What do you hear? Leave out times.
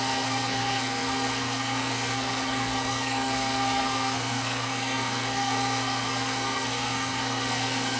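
Belt grinder running steadily, its motor humming under the hiss of the abrasive belt, as a hardened steel knife blade is ground on it to take out a warp left by heat treatment.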